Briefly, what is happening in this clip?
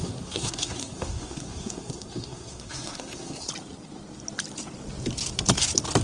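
Water sloshing and splashing against a fishing kayak as a hooked false albacore is brought alongside at the surface.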